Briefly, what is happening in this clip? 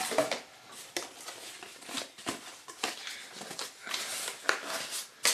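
Cardboard packaging inserts being handled and pulled apart.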